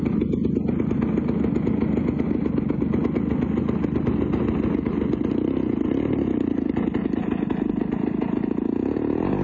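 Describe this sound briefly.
Engine of a large RC aerobatic model propeller plane, hand-started by flipping the propeller.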